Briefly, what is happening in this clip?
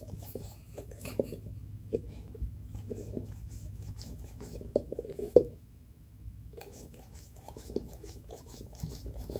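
A Great Pyrenees gnawing and chewing a beef marrow bone: irregular scraping and clicking of teeth on bone.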